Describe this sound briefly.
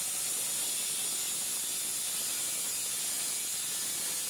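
Handheld electric tile cutter running at full speed, its blade grinding a series of fine slits into a tile strip.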